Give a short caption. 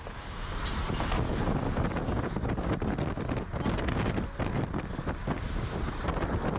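Wind buffeting the microphone of an action camera held out of a moving car's window.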